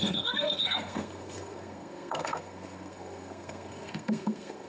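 A wooden hive frame is pried loose with a metal hive tool and lifted out of a nuc box, giving two sharp wooden knocks a couple of seconds apart. A high, rapidly pulsed chirping phrase sounds near the start.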